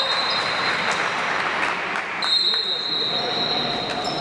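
Basketball game court sound: players' and spectators' voices, sneakers squeaking on the hardwood floor, and a few ball bounces.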